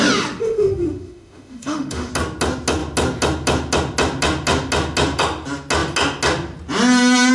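Hammer knocking on wood in a quick, even run of blows, roughly five a second, lasting about five seconds. A voice holds a long note at the very start and again near the end.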